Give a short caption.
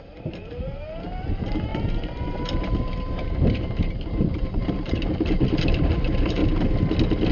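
Golf cart driving.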